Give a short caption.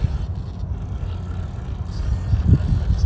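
Gmade Komodo Double Cab RC crawler climbing a rock slab slowly.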